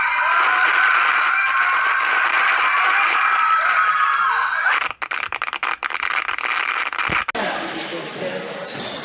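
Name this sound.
basketball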